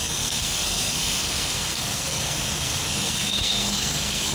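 Heavy rain falling on pavement, standing water and parked cars, a steady dense hiss. A faint short high tone sounds about three seconds in.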